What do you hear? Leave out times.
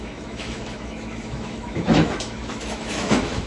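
Kitchen clatter of things being put away: two soft knocks.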